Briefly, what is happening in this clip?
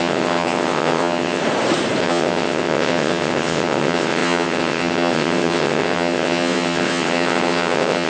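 A freight train of tank wagons running past at speed: a steady, loud rolling rumble with the wheels clattering over the rail joints.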